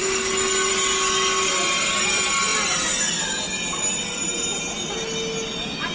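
KTX high-speed train pulling into a platform and slowing, with a high-pitched squeal from its wheels and brakes that eases off near the end.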